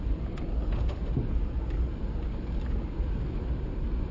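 Steady low rumble of a Suzuki Vitara's engine and tyres heard from inside the cabin while driving along a dirt trail, with a few faint clicks.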